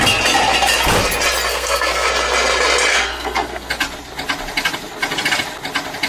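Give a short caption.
Steel scraping on diamond sharpening plates as a chisel in a honing guide is honed: fast runs of short rasping strokes with brief pauses between them.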